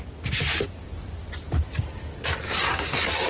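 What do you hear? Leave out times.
Soft paper rustling and scraping as the contents of a 7-inch record's picture sleeve are slid out.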